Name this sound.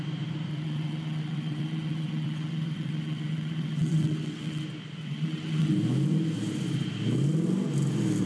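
car engine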